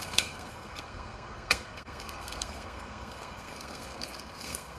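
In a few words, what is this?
knife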